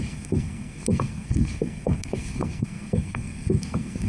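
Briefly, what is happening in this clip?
Muffled handling noise of a cell phone recording underwater inside a waterproof pouch.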